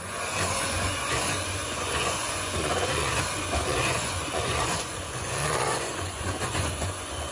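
Electric hand mixer running, its twin wire beaters whisking egg and flour into cake batter in a plastic bowl. The motor switches on abruptly and runs steadily, cutting off at the very end.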